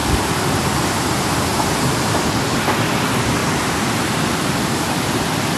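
Steady rushing of a rocky woodland creek, its water tumbling white over stones.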